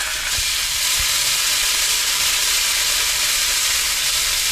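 Chopped garlic and spring onions frying in hot oil in a non-stick pan, sizzling steadily as soy sauce goes in, stirred with a silicone spatula. The sizzle grows louder about a second in and then holds.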